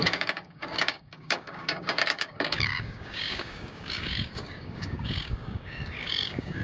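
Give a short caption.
Metal chain clinking and rattling in quick irregular clicks as it is hauled over the side into an aluminium boat, with birds calling in the background.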